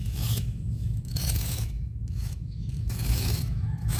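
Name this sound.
hacksaw blade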